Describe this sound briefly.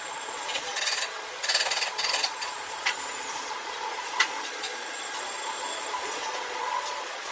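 Steel line-boring bar and bearing hardware being handled on a heavy equipment hitch.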